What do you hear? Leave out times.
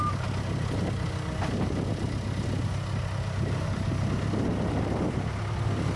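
Backhoe loader's diesel engine running steadily, its reversing alarm beeping.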